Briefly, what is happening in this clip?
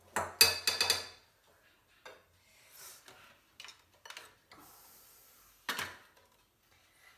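A spoon clinking and scraping against a metal bowl of sifted flour.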